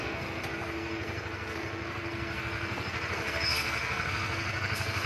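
Honda CB150R's liquid-cooled single-cylinder engine idling steadily with an even pulse, freshly rebuilt with a high-dome piston and BRT S1 camshaft and being run up to check for abnormal engine noise.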